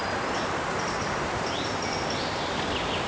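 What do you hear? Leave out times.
Woodland songbirds singing faintly: thin high notes.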